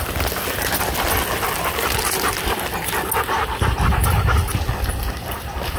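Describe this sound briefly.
A dog panting hard, with low rumbling gusts on the microphone.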